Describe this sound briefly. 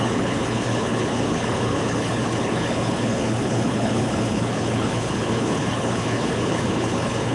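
Steady mechanical din of a refrigeration machine room: neighbouring compressors and condenser fans running, with a constant low hum.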